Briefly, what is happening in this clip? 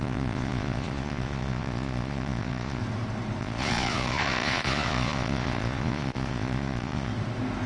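The diesel engine of the crane working the grapple boom runs steadily at a low hum.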